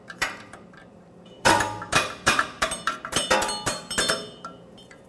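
Ratchet and crow's-foot oxygen sensor socket clicking and clinking in quick strokes, about three a second, as a downstream O2 sensor is unscrewed from the exhaust pipe.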